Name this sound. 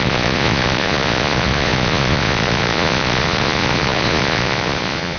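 waterfall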